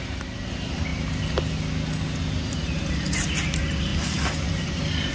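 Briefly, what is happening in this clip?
A steady low hum of a running engine, with a few short high chirps over it.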